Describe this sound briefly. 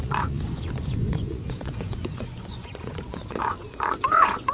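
Common ravens calling in short runs of rising-and-falling notes, four or five calls to a run.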